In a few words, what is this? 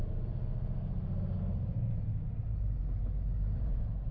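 truck engine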